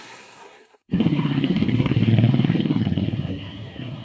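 A motor vehicle's engine passing close by: it starts abruptly about a second in after a brief gap, grows louder, then fades away.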